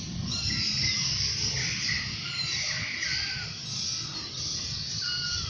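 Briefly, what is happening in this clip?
Scattered faint, short, high calls of small animals over a steady low background hum.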